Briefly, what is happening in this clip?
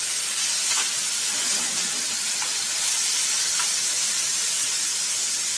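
Raw chicken pieces sizzling steadily as they sear in hot ghee and oil in a metal frying pan. A spoon stirs them, with a few faint scrapes.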